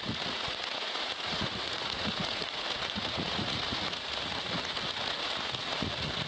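Steady rain falling on the sea and a sandy beach, an even hiss, with gusts of wind rumbling on the microphone.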